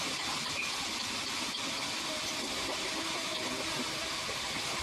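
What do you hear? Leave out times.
A person eating: crunchy chewing of raw lettuce with mouth clicks and smacks, over a steady hiss of breath blown through pursed lips against the heat of chili sauce.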